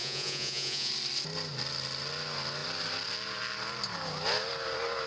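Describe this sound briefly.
Off-road 4x4 engines running hard at full throttle, the pitch wavering rapidly up and down as the throttle is worked.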